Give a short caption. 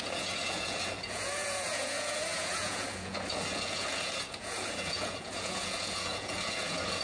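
Caterpillar 550 harvester working a big spruce log with its four-roller Fabtek processing head: the diesel engine revs under hydraulic load as the feed rollers drive the stem through the delimbing knives, and the head's bar saw screams through the log in short cuts a few times.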